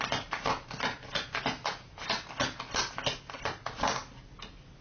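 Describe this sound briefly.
A deck of tarot cards shuffled by hand.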